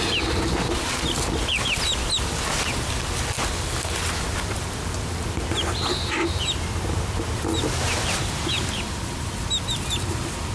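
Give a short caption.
Six-week-old chicks peeping as they forage.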